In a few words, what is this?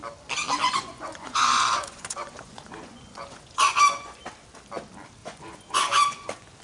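flamingo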